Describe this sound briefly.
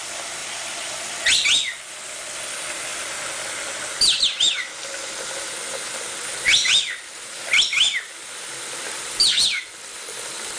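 Green-cheeked conure chittering while bathing.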